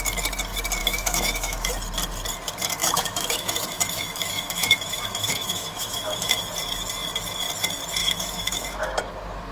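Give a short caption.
Wire whisk beating eggs and sugar by hand in a bowl.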